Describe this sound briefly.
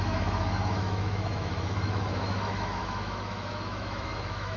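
Bendix front-loading washing machine on its final spin at about 1000 rpm with an unbalanced load: a steady motor whine over a low hum and a fast low pulsing from the drum.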